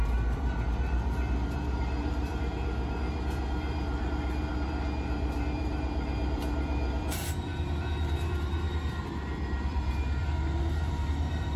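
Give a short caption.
Reading & Northern diesel freight locomotive rumbling heavily as it moves through a road grade crossing. Several steady ringing tones sound above the engine throughout.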